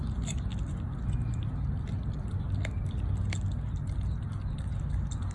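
Dog chewing a raw chicken leg quarter, with a few sharp crunches, over a steady low rumble.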